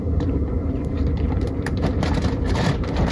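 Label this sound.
dog eating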